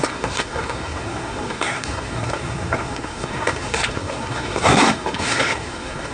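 Folding knife cutting a block of tofu in its plastic tray: scattered light clicks and taps as the blade presses through and touches the plastic. A louder scraping knock comes about four and a half seconds in, as the tray is handled on the wooden board.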